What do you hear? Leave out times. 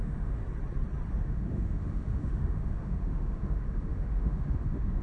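Steady in-cabin noise of a Mazda car driving at cruising speed: an even rumble of tyres on the road with the engine running.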